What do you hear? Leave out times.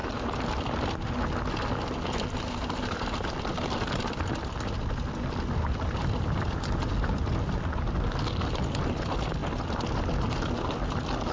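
Mountain bike riding over a rough trail: steady tyre roll and rattle with wind rushing over the camera microphone.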